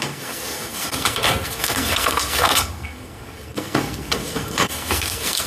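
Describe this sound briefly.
Hands patting down and rubbing over a person's clothing in a body search: fabric rustling with scattered light taps and clicks.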